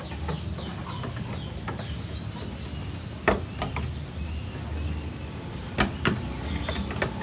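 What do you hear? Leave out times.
Young lambs' hooves knocking on a slatted bamboo pen floor.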